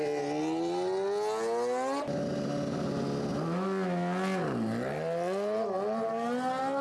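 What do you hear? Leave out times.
A drag-racing vehicle's engine accelerating hard, its pitch climbing steadily.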